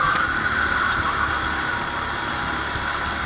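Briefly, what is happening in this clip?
Go-kart engine running at racing speed, heard from on board with other karts close by.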